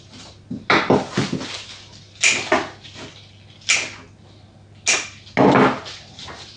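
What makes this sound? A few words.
stem cutting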